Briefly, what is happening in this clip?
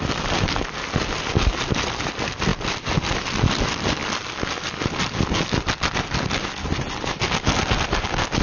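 Clear plastic packaging crinkled and squeezed fast and hard right against the microphone, making dense, crackling rustle throughout.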